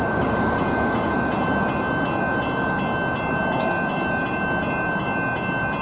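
Railway level crossing warning bell ringing steadily with the boom gates down, warning of an approaching train, over a steady background rush.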